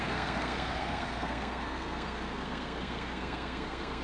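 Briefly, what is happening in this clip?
MAN TGX 18.440 tractor unit's six-cylinder diesel engine idling steadily.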